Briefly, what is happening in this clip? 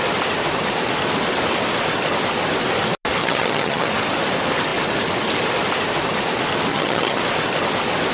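Steady rushing, churning water with no change in strength.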